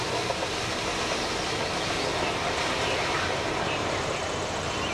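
A giant mining dump truck tipping its load: rock and ore sliding and pouring out of the raised steel bed in a steady, loud rush.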